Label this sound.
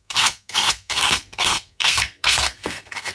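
sandpaper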